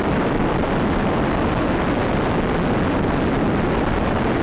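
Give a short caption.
Steady, loud rushing of wind over the onboard microphone of a Nano Goblin FPV flying wing in flight, even in level throughout, with no clear motor tone.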